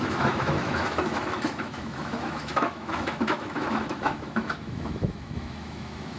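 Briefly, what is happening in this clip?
Volvo EC210B hydraulic excavator's diesel engine running steadily while its bucket digs into and loads broken quarry stone, with repeated clusters of rocks clattering and knocking against each other and the steel bucket.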